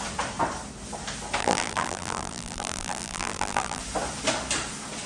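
Kitchen clatter: scattered light knocks and clinks of utensils and bowls on the counter, irregularly spaced.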